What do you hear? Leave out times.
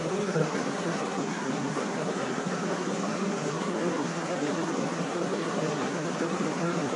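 Steady, even rush of flowing creek water.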